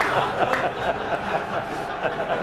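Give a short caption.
Studio audience laughing steadily, the sound of many people together.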